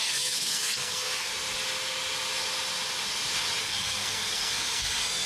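Carpet extractor's wide nozzle drawn over car floor carpet, sucking up the dirt and water with a steady hiss and a faint steady tone under it; the hiss is louder for about the first second.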